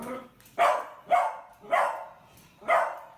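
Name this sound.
dog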